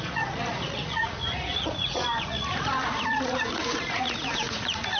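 A bowlful of ducklings peeping constantly in short, high, falling chirps, with a hen clucking among them. A sharp tap comes about three and a half seconds in as the hen's beak strikes the plastic bowl.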